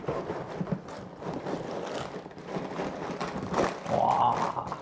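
A large cardboard box being opened by hand: the lid slides and scrapes against the box, and plastic parts bags inside rustle, with a sharp knock just after the start and a short drawn-out tone about three and a half seconds in.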